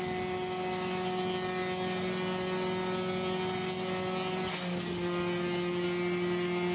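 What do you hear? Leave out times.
1974 Wayne wood chipper running at a steady speed, a loud even drone, with a few short sharp cracks as branches go through it and are chipped.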